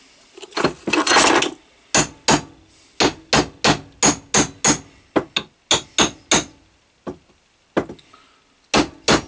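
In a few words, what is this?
hammer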